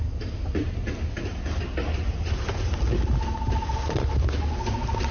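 Forest ambience: scattered light knocks and rustles over a low rumble, and from about halfway a bird's even trilling call, broken once briefly.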